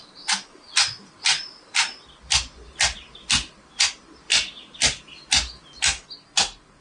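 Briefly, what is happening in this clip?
Stone pestle pounding green chillies in a stone mortar.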